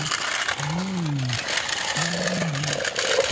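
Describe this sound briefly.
Plastic wheels of a train of toy vehicles rolling and rattling over rough concrete. A low hum comes and goes in about four short stretches, one of them rising and falling.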